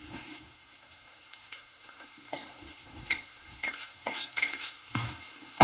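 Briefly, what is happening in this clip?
Minced-meat and vegetable filling sizzling faintly in a non-stick frying pan as a spatula stirs and scrapes it, with scattered clicks against the pan.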